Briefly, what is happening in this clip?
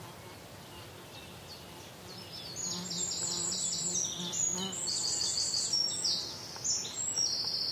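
Carpenter bee buzzing in low hums that come and go as it flies about the damaged wooden fascia, over a quiet outdoor background with a regularly repeated high chirp.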